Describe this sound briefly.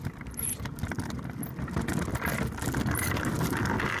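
Kick scooter rolling over tarmac: a rumble from the wheels with rapid rattling from the frame.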